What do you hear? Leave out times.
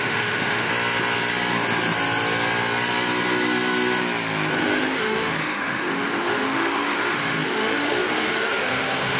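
Motorcycle engine running a homemade fogging machine through a long extended exhaust pipe, revved up and down repeatedly while insecticide-laced fuel is fed in and burned into smoke. Later it settles into steadier, louder running as the bike rides off.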